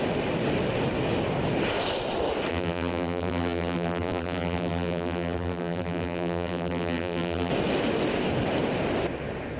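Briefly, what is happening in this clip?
Riding noise from a camera on a moving bicycle: wind rushing over the microphone mixed with the rumble of the tyres on the asphalt cycle path.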